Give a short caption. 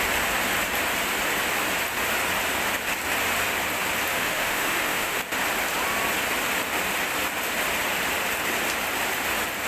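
Heavy rain falling steadily, a dense unbroken rush of water.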